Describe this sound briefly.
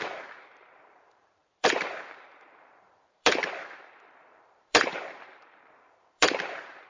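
SIG Sauer P320 Legion 9mm pistol firing eleven single shots, each sharp with a short decaying ring.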